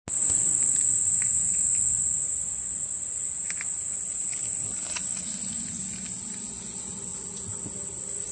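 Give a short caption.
Steady high-pitched insect chorus.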